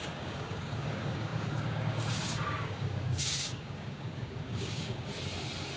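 Short hisses of compressed air from an air chuck pressed onto a tire's valve stem as the tire is inflated, four or five bursts under half a second each. A steady low rumble of street traffic runs underneath.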